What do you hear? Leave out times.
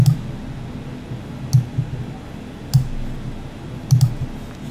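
Computer mouse clicking.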